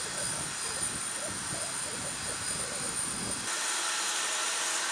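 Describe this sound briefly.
Jet turbine running on the flightline: a steady high-pitched whine over a rushing, rumbling noise.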